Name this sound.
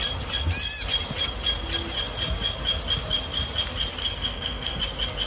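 bird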